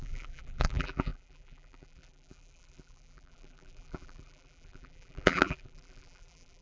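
Rustling and crackling of brush and tall weeds, mixed with footsteps, as people push through dense undergrowth on foot. Two louder bursts of brushing come about a second in and again about five and a half seconds in.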